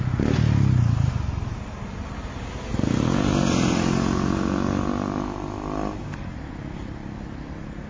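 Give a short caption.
Street traffic.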